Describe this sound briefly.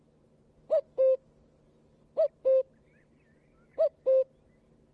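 Common cuckoo calling its two-note "cuck-oo".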